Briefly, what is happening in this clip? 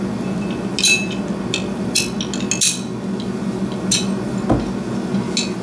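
Small metal parts clinking and rattling by hand: the metal mounting bracket and its bolts knocking against a Rigid D-SS Pro LED pod light housing as they are fitted together, in scattered short clicks. A steady low hum runs underneath.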